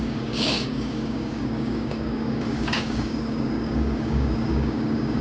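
Steady low hum of room air conditioning, with two short hisses, one just under a second in and one about three seconds in.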